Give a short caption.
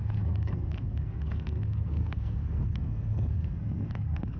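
Steady low rumble of a vehicle moving along a street, its engine and road noise heard from on board, with frequent small rattles and knocks.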